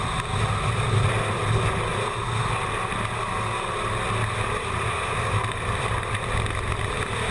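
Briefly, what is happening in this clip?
Race car's engine running at racing speed, heard through a camera mounted on the car itself: a loud, steady drone.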